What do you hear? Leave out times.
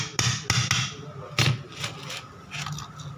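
Small hammer tapping at the centre of a vacuum cleaner motor's metal housing, fitting the rewound armature in place.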